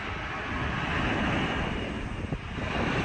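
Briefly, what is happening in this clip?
Twin-engined Airbus A320-family jet airliner taking off and climbing away.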